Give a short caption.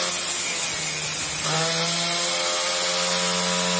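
Angle grinder with a cut-off disc, mounted in a cut-off stand, running at full speed with a steady whine that starts abruptly.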